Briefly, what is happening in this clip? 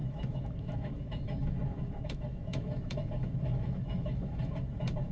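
Spirit of the Outback passenger train running slowly on the rails, heard from inside the carriage: a steady low rumble with frequent irregular clicks and knocks from the wheels on the track.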